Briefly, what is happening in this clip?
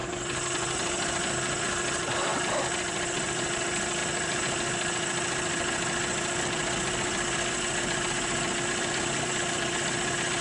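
A 9.9 hp outboard motor, cover off, running just after a pull start.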